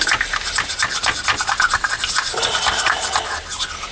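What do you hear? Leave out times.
Carbon soot being scraped off a Toyota Avensis D-4D diesel's EGR valve with a small hand tool, in rapid repeated rasping strokes.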